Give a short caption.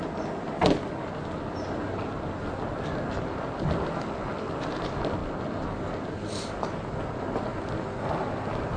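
Steady rumbling noise of an off-road Segway rolling over a cracked concrete alley, picked up by the camera mounted on it.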